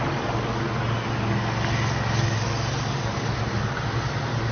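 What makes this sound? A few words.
helicopter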